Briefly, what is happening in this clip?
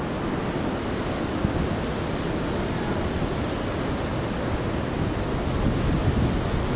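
Steady rushing of a fast mountain creek, an even hiss with no breaks.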